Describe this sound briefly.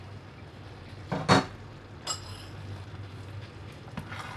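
Glass saucepan lid being put down.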